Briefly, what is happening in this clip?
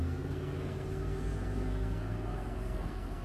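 A car driving past close by.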